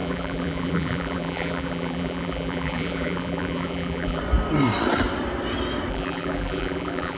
Speech > Solo speech
Extended sex session
Wife moans and talks dirty for 10 minutes of great sex.
Sex, Woman